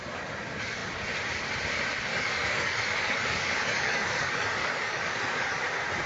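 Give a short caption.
Storm wind rushing and buffeting the microphone, with a loud steady hiss of wind-driven heavy rain.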